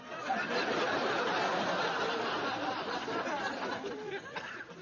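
Studio audience laughing: the laughter swells about half a second in, holds, and eases off near the end.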